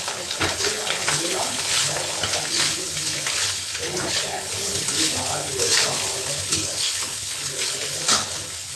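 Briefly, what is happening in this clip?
Metal spatula stirring and tossing cooked rice in a metal kadai of hot ghee, with many quick scrapes and clicks against the pan over a light steady sizzle.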